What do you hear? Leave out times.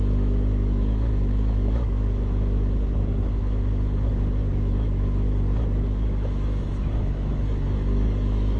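BMW R1200GS boxer-twin engine running at low, steady revs as the motorcycle climbs a rocky trail, with wind noise and the odd tick of gravel under the tyres.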